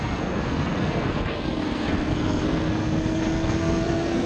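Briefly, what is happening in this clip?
Dirt bike engine pulling steadily under way, its pitch climbing slowly in each gear and dropping back at each upshift, several times over, with wind rushing across the helmet-mounted microphone.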